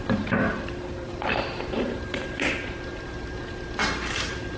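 Clear plastic takeout container being handled and set down on a glass tabletop: several light taps and clicks spread over a few seconds, the sharpest a little past halfway.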